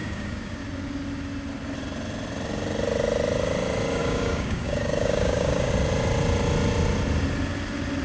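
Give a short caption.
Honda Transalp 700's V-twin engine running on the move, with wind and road rumble.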